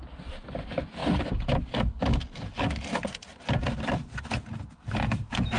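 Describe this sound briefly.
Plastic steering column cover of a Toyota Vitz/Yaris being worked loose and pulled off by hand: a run of irregular plastic clicks, knocks and rattles.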